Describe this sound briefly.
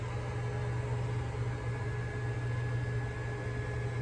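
Hose-type dog grooming blow dryer running steadily: a low motor hum under a rush of air from the nozzle, blowing through the dog's coat.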